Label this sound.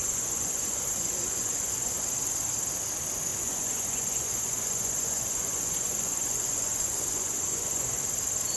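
insects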